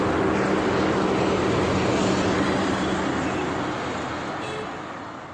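Steady vehicle and road traffic noise with a low engine hum, fading out over the last two seconds.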